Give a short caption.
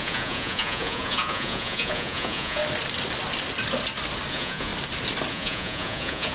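Steady rain falling: a dense crackle of small drop ticks over an even hiss.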